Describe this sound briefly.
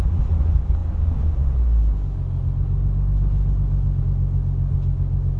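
Nissan 350Z's 3.5-litre V6 engine running as the car drives slowly along a rough road, a low hum that steps down and back up in pitch a few times with the throttle.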